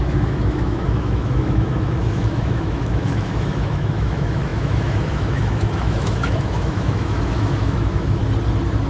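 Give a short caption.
Steady low drone of a boat engine running.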